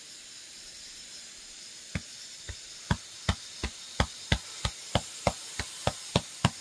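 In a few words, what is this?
chest tapping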